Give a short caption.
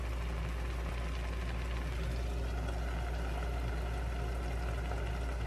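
Steady low machine hum from a running kitchen appliance beside a frying pan on the hob, with a couple of faint clicks.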